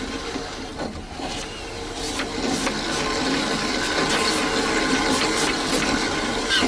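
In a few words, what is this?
machine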